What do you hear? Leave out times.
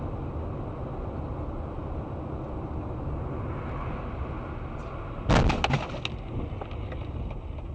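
A car driving on a snowy highway, heard from inside through its dashcam: a steady rumble of road and wind noise.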